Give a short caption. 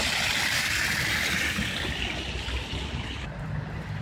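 A car driving past on a snowy, slushy road.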